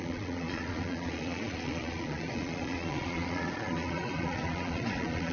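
A steady engine roar with a faint high whine wavering above it.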